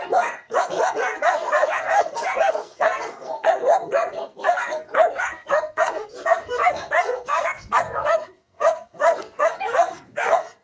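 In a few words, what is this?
dog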